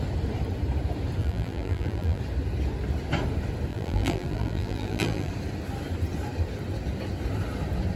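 Freight train of tank cars rolling past: a steady low rumble from the wheels on the rails, with a few sharp clicks as they pass.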